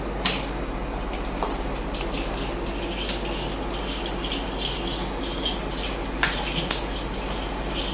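Hands sloshing and splashing in muddy water inside a large metal pot, with scattered small splashes and knocks against the pot.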